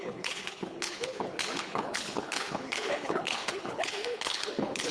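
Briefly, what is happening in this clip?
A step team stepping: sharp foot stomps and hand claps in a quick, uneven rhythm.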